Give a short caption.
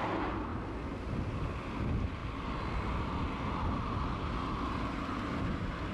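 Wind rumbling on the microphone of a moving bicycle, with road traffic passing.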